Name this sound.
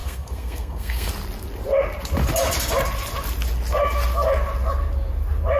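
dog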